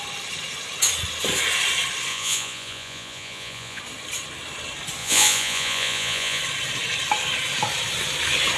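Vegetables sizzling in hot masala in an aluminium pressure cooker, a steady frying hiss. In the first few seconds there are several sharp knocks as chopped potato pieces are tipped in.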